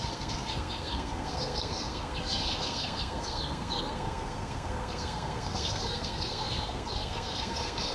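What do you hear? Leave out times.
Small songbirds singing in a near-continuous run of short, high-pitched chirping phrases over a faint steady hum.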